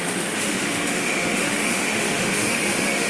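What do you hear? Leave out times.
Automatic car wash heard from inside the car cabin: water spray and cloth brushes washing over the windshield and body, a steady rushing noise.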